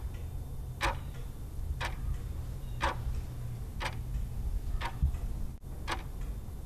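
Countdown-timer clock ticking steadily, about one loud tick a second with fainter ticks between, over a low hum.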